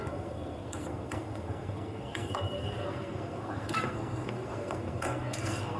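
Metal ladle stirring custard in a steel saucepan, giving a few light, irregular clinks and scrapes against the pan.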